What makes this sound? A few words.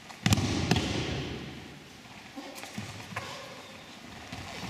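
breakfall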